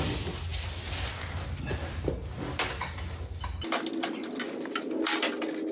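Scattered metallic clicks and clanks of a lawn tractor mower deck's hanger pins, clips and linkage being handled as the deck is unhooked, with one sharp metal clank near the end.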